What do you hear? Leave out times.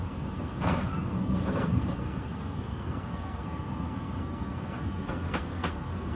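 Passenger train running along the track: a steady rumble with a thin constant tone above it and scattered clicks and knocks.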